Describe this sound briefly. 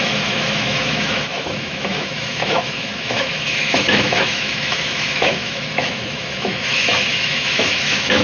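Diced pork frying in a pan, sizzling steadily.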